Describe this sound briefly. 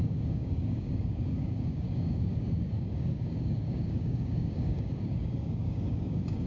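Steady low roar inside the cabin of an Airbus A321-200 on final approach with flaps extended: engine and airflow noise, with a faint steady hum.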